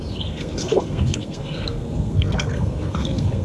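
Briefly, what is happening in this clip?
Water sloshing and dripping from a carp shot with a bowfishing arrow, thrashing in shallow muddy water on the taut line.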